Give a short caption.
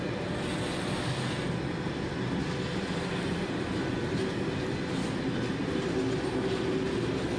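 Freight train wagons rolling past on the rails.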